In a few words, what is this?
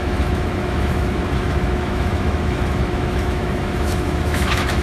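ventilation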